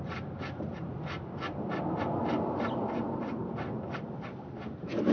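Scratchy rubbing and handling noise as an oil pan drain plug is unscrewed by hand, over a steady ticking about three times a second. A short louder sound comes near the end.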